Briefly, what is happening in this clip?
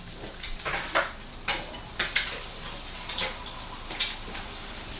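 Eggs frying in a skillet on a gas burner.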